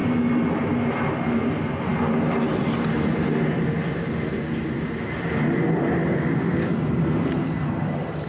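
Boeing C-32's twin Pratt & Whitney PW2040 turbofans at climb power as the jet departs after a touch-and-go: a loud, steady roar that swells and eases slightly.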